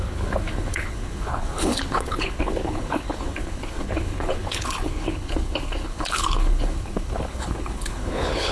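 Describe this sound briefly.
Close-miked chewing and biting of steamed chicken momos, with many short wet mouth clicks.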